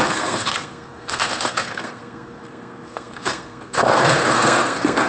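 Packaging rustling and crinkling as a jersey is unwrapped by hand: a burst of rustling, a quiet stretch broken by a few sharp crackles, then steady rustling again from about three and a half seconds in.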